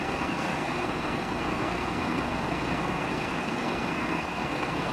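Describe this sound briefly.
Scania hook-lift truck's diesel engine running while its hydraulic hook arm lifts the mass decontamination pod.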